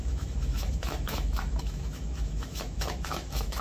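Tarot deck being shuffled by hand: a run of soft, irregular clicks of cards slipping against one another.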